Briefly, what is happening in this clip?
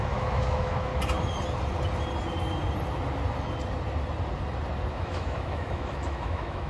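Commuter train rumbling as it moves away from the grade crossing, its sound fading steadily.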